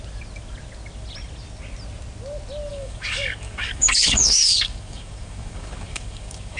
Luttons, UK - starlings on bird feeders ...
starlings on bird feeders ... open lavalier mic clipped to bush ... mono recording ... bird calls from ... greenfinch ... blackbird ... collared dove ... dunnock ... some background noise ...